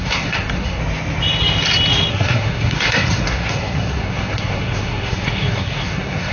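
A few light clicks and taps from handling an opened Samsung Galaxy S3's case and display connector, over a steady low background hum.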